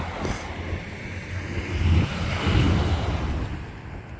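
Aircraft passing by: a rushing roar that builds to its loudest about two seconds in, then fades away, with wind buffeting the microphone.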